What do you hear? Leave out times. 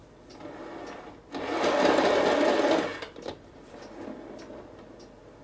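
A painting turntable spinning under a canvas.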